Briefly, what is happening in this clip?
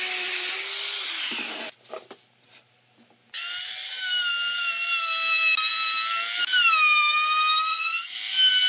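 Angle grinder with a sanding disc running steadily against a pine board.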